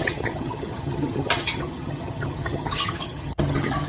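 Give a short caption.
Steel ladle stirring curd into a thick mutton curry in a large metal handi.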